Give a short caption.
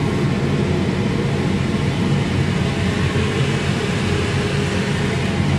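High-frequency PVC tarpaulin welding machine running: a steady electrical hum under a broad mechanical drone.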